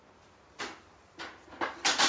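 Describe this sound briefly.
Kitchen handling clatter: a few scattered knocks.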